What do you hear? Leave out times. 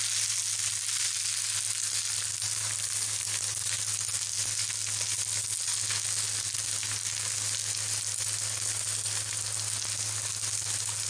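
A rice-and-egg mixture sizzling and crackling as it hits the hot, oiled plate of a waffle maker and is spread out.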